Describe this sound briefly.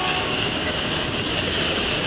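Double-stack intermodal train's well cars rolling past: a steady rumble and clatter of wheels on rail. A few brief, faint tones sound over it.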